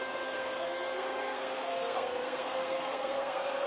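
Parpas XS-100 five-axis CNC machining centre milling a block: the spindle whines steadily over a loud hiss of cutting, its pitch rising slightly about halfway through.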